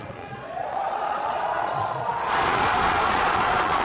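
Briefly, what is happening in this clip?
Basketball game in a gym: a ball bouncing on the hardwood amid crowd voices echoing in the hall.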